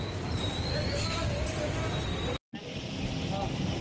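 Outdoor street noise of traffic and motorbikes with people talking, plus a thin, high, steady squeal for the first second and a half. The sound cuts out completely for a moment a little past halfway, then the traffic noise resumes.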